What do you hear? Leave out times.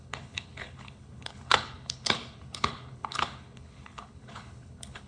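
Clear slime being stretched, squeezed and pressed by hand, making irregular sticky clicks, pops and crackles.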